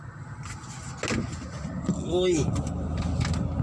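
Handling knock about a second in as a phone is pressed into place on a car dashboard, over the low rumble of the car; a brief voiced sound comes about halfway through.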